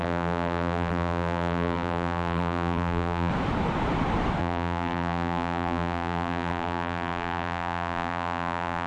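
Steady rush of ocean surf breaking on a beach, mixed with wind, growing a little louder and brighter in the last few seconds.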